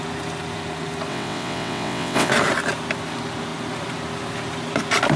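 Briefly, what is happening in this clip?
Sharp knocks and clatters of a bowl and plate being handled while noodles are served.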